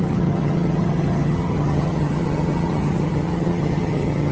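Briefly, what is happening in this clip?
Steady machine hum from the equipment of aerated live seafood tanks, holding one low pitch with overtones, under a steady hiss.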